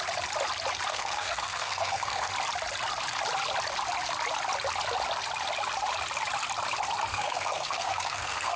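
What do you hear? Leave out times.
Small tiered concrete garden fountain running, water trickling and splashing steadily into the pond.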